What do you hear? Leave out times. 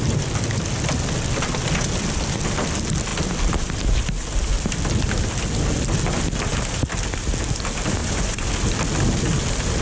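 Steady heavy rain falling.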